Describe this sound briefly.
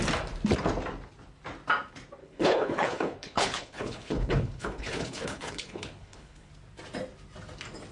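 Irregular knocks, thuds and clatter of movement.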